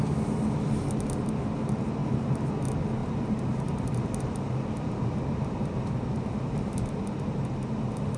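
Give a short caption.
Steady engine and tyre noise inside the cabin of a moving Mazda CX-3.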